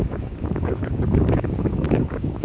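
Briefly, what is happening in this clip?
Wind buffeting the microphone.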